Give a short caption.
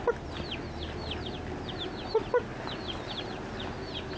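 Free-roaming hen clucking.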